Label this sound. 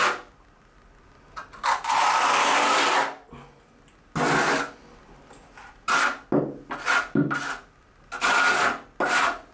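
trowel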